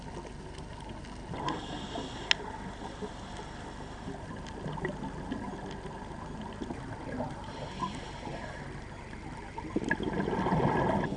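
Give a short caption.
Underwater sound of a scuba diver's breathing through a regulator: exhaled bubbles gurgle in recurring bursts, three of them strong, with shorter hissing breaths between, over a steady underwater hiss.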